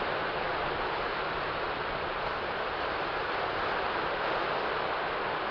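Surf breaking and washing in over a shallow sandy beach, a steady, even rush of water.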